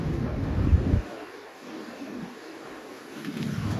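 Wind buffeting the microphone in gusts: a loud low rumble for the first second or so, dying away, then rising again near the end over faint outdoor background noise.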